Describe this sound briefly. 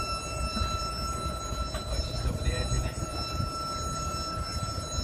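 Turbo-electric prototype vehicle's engine running steadily at a fixed speed as the vehicle drives slowly, with a steady high-pitched whine over a low rumble.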